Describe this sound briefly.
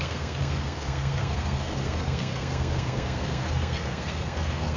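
Heavy rain falling steadily, with individual drops ticking on surfaces close by and a low rumble underneath.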